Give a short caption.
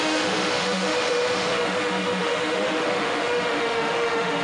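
Modified V8 gasoline engine of a 6300 lb outlaw 4x4 pulling truck running flat out under load as it drags a weight-transfer sled, loud and steady. Its note sinks slightly as the sled's weight slows the truck.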